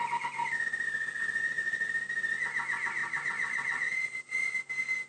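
A high whistle-like tone with a fluttering warble, holding a few steady notes and stepping from one pitch to the next. It cuts out for about half a second near the end, then returns.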